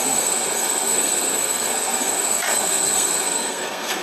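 Mirror-o-Matic mirror-making machine running: a steady motor noise with a thin high whine as the turntable carries the glass mirror under the overarm tool. A single sharp click comes about two-thirds through, and the high whine stops just at the end.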